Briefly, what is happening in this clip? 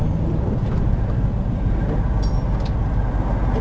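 Class A motorhome driving, with a steady engine drone and road noise.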